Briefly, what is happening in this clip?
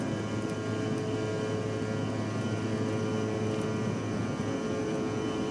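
Bombardier CRJ-1000's rear-mounted General Electric CF34 turbofan engines at takeoff thrust, heard inside the cabin during the takeoff roll: a loud, steady roar made of many steady whining tones over a dense rushing noise.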